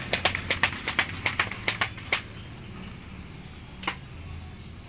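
A rapid run of light, sharp clicks from hands working the PVC toy gun and its scope mount, slowing and stopping a little over two seconds in, then one more click near 4 seconds.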